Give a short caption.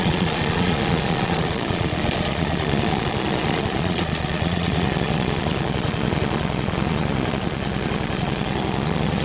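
Harley-Davidson V-twin motorcycle engine running steadily at low road speed.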